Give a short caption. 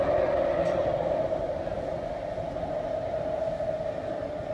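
SkyTrain car on Vancouver's Canada Line running through a tunnel, heard from inside the car: a steady rushing rumble with a strong steady hum in it, easing gradually quieter.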